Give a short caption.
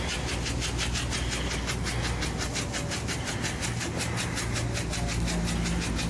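Big Pro Strobe ground firework burning.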